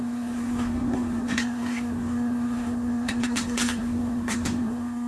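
A few faint clicks and knocks from a Daisy BB rifle being handled, over a steady low hum.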